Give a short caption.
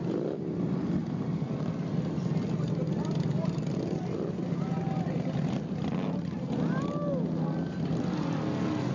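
Many motorcycle engines running together at idle, a steady low mass of sound, with a crowd's voices talking and calling out over it.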